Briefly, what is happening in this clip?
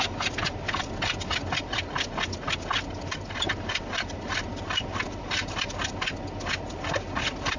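Kitchen knife chopping pork belly into lardons on a cutting board.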